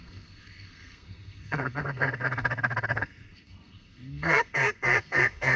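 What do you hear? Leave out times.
Hand-blown duck call giving repeated bursts of hen quacks, about a dozen runs.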